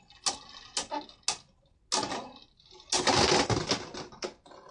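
Beyblade spinning tops clashing in a plastic stadium: sharp clicks about half a second apart, then a longer rattling clatter about three seconds in, the loudest sound, and a few fainter clicks after it.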